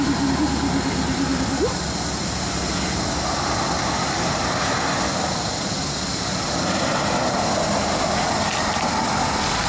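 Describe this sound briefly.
Small motor scooter engine running steadily.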